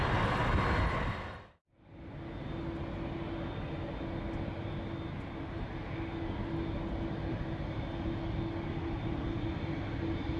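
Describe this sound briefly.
Boeing 777-300ER's GE90 turbofans at take-off thrust: a deep, loud rumble as the jet rolls and climbs away.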